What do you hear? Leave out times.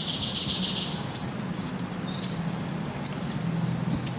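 Looped bird-chirp sound track.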